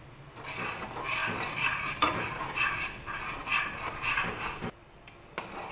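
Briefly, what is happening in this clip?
Metal spoon stirring milky tea in a stainless-steel saucepan, scraping and clinking against the sides and bottom of the pan.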